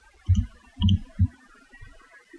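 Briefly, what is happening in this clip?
Computer mouse button clicking.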